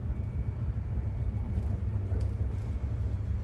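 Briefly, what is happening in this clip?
Forchbahn metre-gauge railcar running on the track, heard from the driver's cab.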